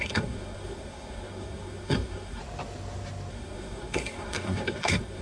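A few sharp knocks and bumps as a bed in a motorhome is made up by hand, the loudest about four and a half seconds in, over a faint steady hum.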